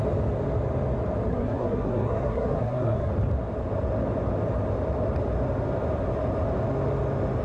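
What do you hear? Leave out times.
A car being driven, with steady road rumble and the engine's hum.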